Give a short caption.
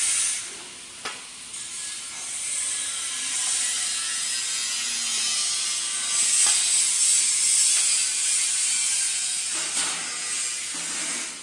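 Continuous ratcheting mechanical clicking from a hand tool, as bolts are fastened on the steel frame of a roller heat press. A few sharp metal clicks stand out.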